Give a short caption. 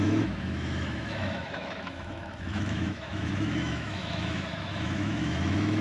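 A four-wheel-drive ute's engine towing a boat trailer through soft beach sand.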